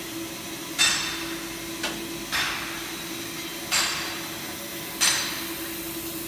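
Sharp metallic strikes on steel, each ringing briefly, about one every second and a half. Under them a steady hum from the running automatic seam welding machine sets in at the start.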